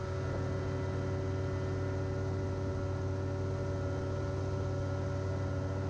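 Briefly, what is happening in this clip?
Outboard motor of an aluminium jon boat running steadily at speed.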